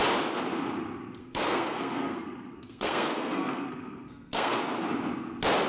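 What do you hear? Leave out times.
Walther PDP pistol fired one-handed in slow, steady fire.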